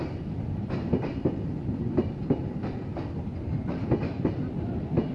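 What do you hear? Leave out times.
Ekota Express passenger coaches rolling past close by: a steady rumble of steel wheels on rail with frequent, irregular clacks.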